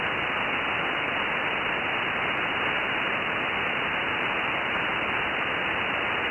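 Shortwave receiver's audio in upper sideband on the 12-metre band: a steady, even hiss of static with no signal in it. This is the raised noise the station owner blames on local consumer RFI.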